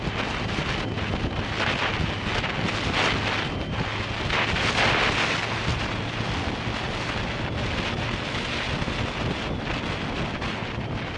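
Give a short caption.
Wind rushing over an action camera's microphone on a motorcycle at road speed.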